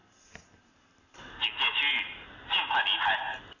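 Hikvision full-colour alarm camera's built-in speaker playing a recorded voice warning, set off by its vehicle-leaving-area detection as a car drives out of the zone. The voice sounds thin and phone-like, in two phrases starting about one and a half seconds in.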